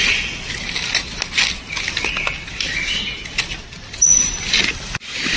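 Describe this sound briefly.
Dry leaf litter and twigs crackling and rustling in irregular clicks, as from footsteps and hands moving through them, with a few short high chirps.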